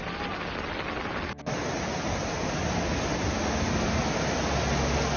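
Steady rushing noise of floodwater and heavy rain in a flooded street. About one and a half seconds in, it cuts abruptly to a louder, hissier rush of floodwater surging down the street.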